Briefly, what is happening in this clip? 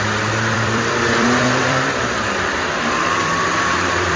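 Several cars and motorcycles running at speed around the wall of a well-of-death drum. Their engines make a continuous, dense din, with engine notes rising and falling as the vehicles circle.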